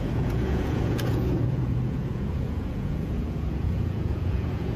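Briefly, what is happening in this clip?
Roadside traffic rumbling steadily.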